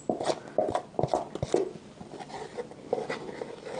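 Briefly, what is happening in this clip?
Cocoa powder being tipped and tapped out of its canister into a measuring cup.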